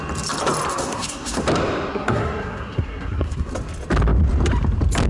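Key ring jangling and clicking in a car's door lock as the door is unlocked and opened, followed by quieter handling and clatter. About four seconds in, a steady low hum starts suddenly, with a sharp knock a second later.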